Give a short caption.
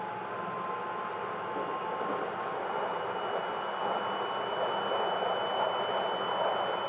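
On-board running sound of a Hokuetsu Express HK100 electric multiple unit with a Mitsubishi IGBT-VVVF inverter and MT68 traction motors.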